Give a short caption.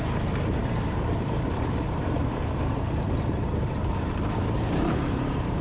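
Honda 450's single-cylinder engine running steadily as the machine rides along a rocky dirt trail, heard from the onboard camera.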